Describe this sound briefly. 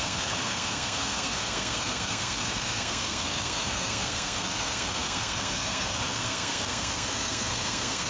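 A tall waterfall pouring into a pool: a steady, unbroken rush of falling water.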